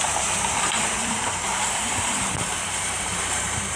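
Model train running on its track: a faint steady whir and hiss, with two sharp clicks, one about a second in and one a little past halfway.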